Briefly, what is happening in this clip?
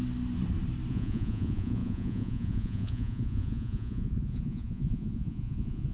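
Škoda Octavia RS's turbocharged 1.8-litre four-cylinder engine with a custom exhaust and cold air intake, heard from inside the cabin while driving.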